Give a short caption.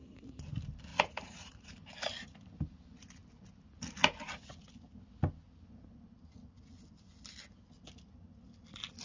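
Dry red onion skin crackling and tearing as it is peeled by hand: irregular sharp crackles and clicks.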